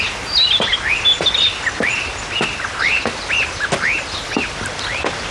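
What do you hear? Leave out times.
Birdsong ambience: many small birds chirping in quick, arching calls.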